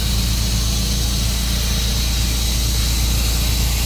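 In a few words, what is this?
sawmill engine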